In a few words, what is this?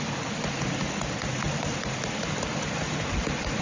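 crackling noise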